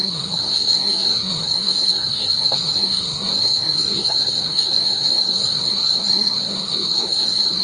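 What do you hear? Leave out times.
Chorus of forest insects.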